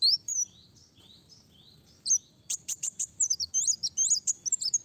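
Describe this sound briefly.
Male ruby-cheeked sunbird singing.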